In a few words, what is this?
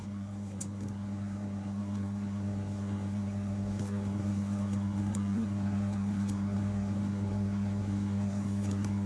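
electrical hum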